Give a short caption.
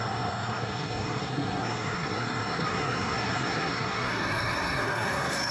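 Running noise of a bus in motion heard from on board.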